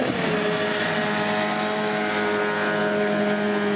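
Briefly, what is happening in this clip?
Racing power dinghy's outboard motor running at high revs through whitewater rapids.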